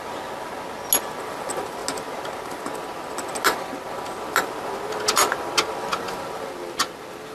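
A wooden spoon clicking and knocking against a ceramic bowl while stirring honey into ground nuts and seeds: scattered sharp clicks a second or so apart, the loudest nearly five and a half seconds in.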